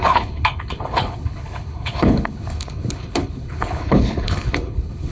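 Metal transmission cooler line knocking and clicking against the radiator's quick-connect fitting as it is worked by hand, trying to push it in until it seats. Irregular sharp knocks with handling rustle, the loudest about one and a half seconds in and another about three and a half seconds in.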